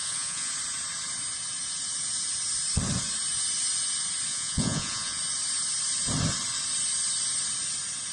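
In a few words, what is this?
jet engine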